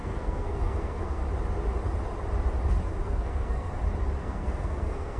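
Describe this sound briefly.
Interior of a Calgary light-rail car in motion: a steady low rumble of wheels and running gear.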